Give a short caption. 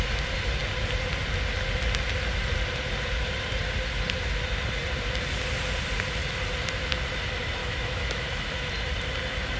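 Steady low rumbling outdoor noise with a faint steady hum, slowly fading.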